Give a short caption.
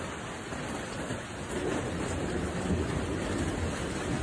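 Steady heavy rain hissing throughout.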